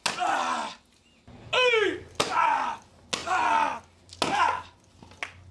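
Wooden boards cracking as they are broken by rapid martial arts strikes: a series of sharp cracks about a second apart, each followed by a loud shout. A quick patter of small clicks near the end.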